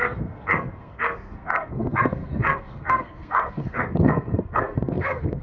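Doberman barking steadily and repeatedly, about two barks a second. These are agitation barks at a decoy in protection bite-work training.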